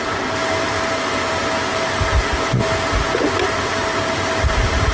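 Low steady hum with a few soft handling taps and one sharp click a little under three and a half seconds in, as a button on the Nortel Millennium desk payphone is pressed to clear a misdialed number.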